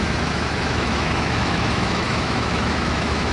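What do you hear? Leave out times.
Steady background roar of a large airport terminal hall, an even wash of noise with a low hum underneath and no distinct events.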